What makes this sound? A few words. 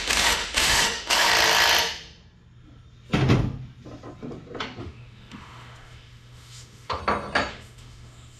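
power tool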